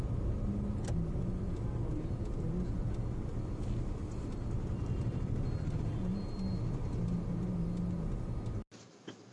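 Heavy road traffic: car engines running over a steady low road rumble. The sound cuts off suddenly near the end.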